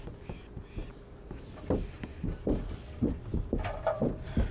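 Hands pressing and rubbing Eternabond sealing tape down onto a trailer roof around a solar panel mounting bracket, working it into the creases: soft, irregular taps and rubs.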